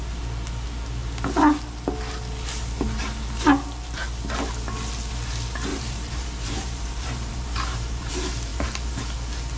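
Wooden spoon stirring and scraping curry powder, onion and seasoning frying in oil in a large aluminium pot, in irregular strokes, the loudest about one and a half and three and a half seconds in, over a steady low hum.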